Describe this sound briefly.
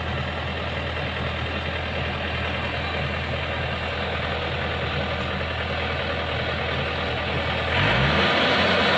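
Yanmar YH850 rice combine harvester's diesel engine running steadily.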